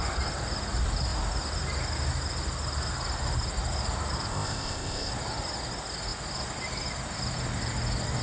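Crickets chirping steadily in a high, finely pulsing trill over a low outdoor rumble.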